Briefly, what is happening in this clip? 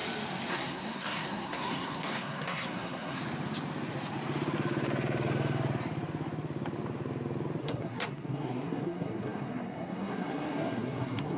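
Laotian pancake frying in oil on a vendor's flat griddle.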